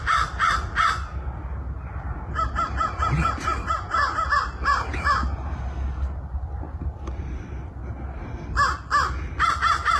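Crows cawing: four caws at the start, a longer run of caws in the middle, and another run near the end.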